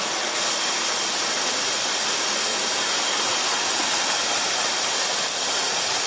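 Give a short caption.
Small waterfall pouring into a pool, splashing steadily.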